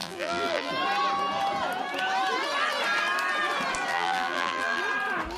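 Wrestling crowd shouting and calling out, many overlapping voices held and rising, with a few sharp knocks from the ring.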